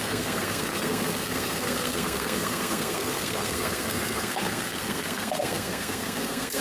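Thick beef liver curry bubbling in a karahi, a steady soft popping and sizzling as the last of the cooking water boils off and the sauce reduces.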